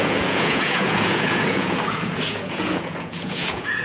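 A machine running with a steady rumble and rattle, with a louder rough scrape about a second in.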